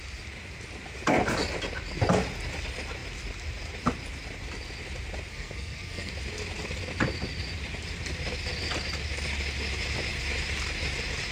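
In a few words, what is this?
knock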